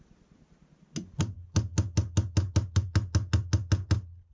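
Small steel hammer tapping a pin punch, driving the pin that holds an aluminium trigger guard into an AR-15 lower receiver. About fifteen quick, even taps, roughly five a second, begin about a second in and stop shortly before the end.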